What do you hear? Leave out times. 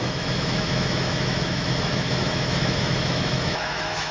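Steady mechanical drone of bakery equipment running.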